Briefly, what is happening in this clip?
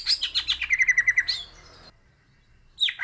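Caged male greater green leafbird (cucak ijo) singing in repeated long rolling bouts of rapid, harsh, sharp sweeping notes.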